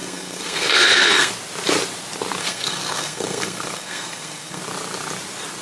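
Domestic cat purring steadily while its head and cheeks are patted and rubbed by hand. About half a second in, a brief louder rustle stands out over the purr.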